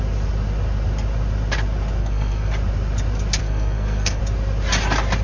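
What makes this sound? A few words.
motor hum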